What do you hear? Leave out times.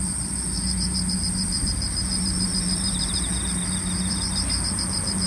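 Chorus of summer insects.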